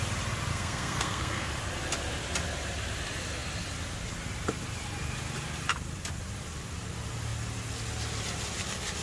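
Steady low rumble of motor traffic running, with a few sharp clicks scattered through it.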